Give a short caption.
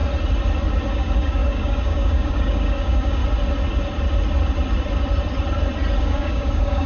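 Steady flight-deck background noise of a parked Airbus A350: a constant low rumble with several unchanging fan-like whining tones from the cockpit ventilation and equipment cooling.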